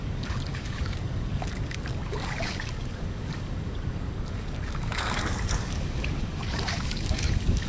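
Water sloshing and splashing as hands haul a gill net through lagoon water, with the loudest splash about five seconds in, over a steady low rumble.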